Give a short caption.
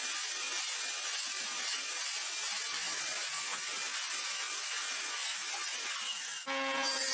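A steady, toneless rubbing on wood.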